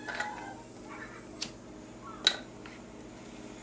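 A few short, sharp clicks, the loudest about two and a half seconds in, as a butane torch and a length of coat-hanger wire are handled, over a faint steady hum.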